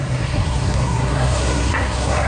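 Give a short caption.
A large engine idling steadily.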